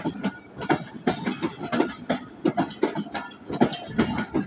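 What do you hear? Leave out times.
Passenger coaches of a train rolling past, their wheels clicking and knocking over the rail joints in an irregular run.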